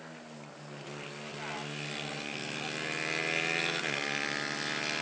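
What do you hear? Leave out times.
Propeller-driven plane flying past overhead.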